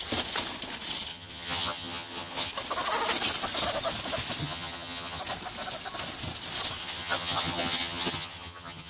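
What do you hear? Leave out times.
Two ferret kits, one a ferret-polecat hybrid, play-fighting: rapid clucking chuckles (dooking) amid scuffling and rustling in wood shavings and straw.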